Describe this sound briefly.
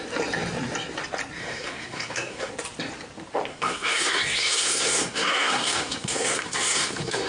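Close-miked chewing and mouth noises of someone eating tender stewed beef.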